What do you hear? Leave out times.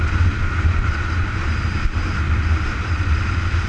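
Enduro motorcycle engine running steadily under way on a dirt track, heard from a camera mounted on the bike.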